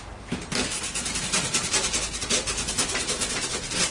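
A stiff paintbrush scrubbed in quick back-and-forth strokes over a rough, textured castle-wall terrain piece, working paint into the surface. The strokes start about a second in, go at roughly five a second, and stop near the end.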